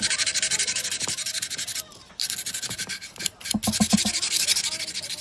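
Wood of a Japanese geta sandal's tooth being hand-sanded with sandpaper: quick scratchy back-and-forth strokes, about six a second, with a short pause about two seconds in.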